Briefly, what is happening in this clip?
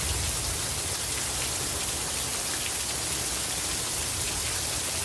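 Steady hiss of monsoon rain falling.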